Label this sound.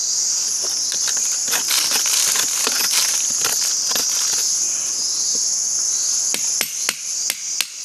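knife on wood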